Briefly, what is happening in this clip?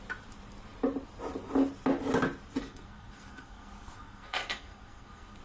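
Thermomix TM6 food processor being opened after mixing.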